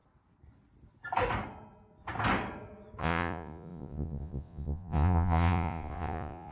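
Steel trailer loading ramps being handled: three sharp metal clanks about a second apart, then a louder clang with ringing rattle about five seconds in as a ramp is lifted.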